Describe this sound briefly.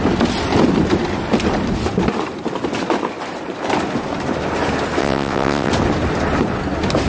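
Construction-site noise on a concrete pour: wind buffeting the microphone over a steady low engine drone, with scattered knocks and clanks from wheelbarrows and footsteps on the wooden planks.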